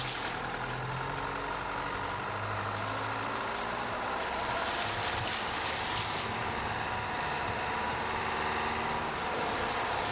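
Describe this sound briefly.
Dacia Duster 4x4 driving slowly along a wet, rutted dirt lane: steady engine sound whose pitch shifts slightly up and down, with tyre noise and several brief splashes as it goes through puddles.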